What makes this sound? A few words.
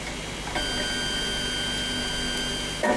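stepper motor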